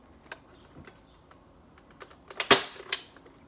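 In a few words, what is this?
salt gun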